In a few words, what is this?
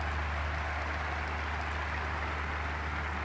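crowd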